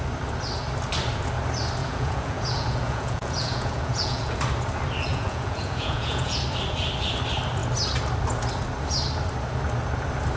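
A bird calling repeatedly with short, high, falling chirps about once a second, with a quick run of chirps about six seconds in, over a steady low rumble.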